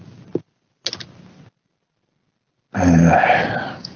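A few soft clicks of trading cards being handled in the first second and a half. About three seconds in comes a breathy sigh lasting about a second.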